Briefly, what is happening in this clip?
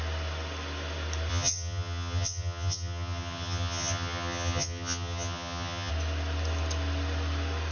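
A steady low hum, with faint small metallic clicks and ticks as fingers work the head actuator arm loose from an opened 1.8-inch hard drive.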